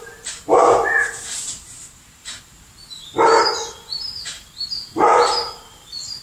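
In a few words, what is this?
dog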